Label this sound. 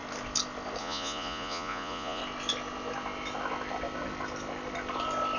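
ticks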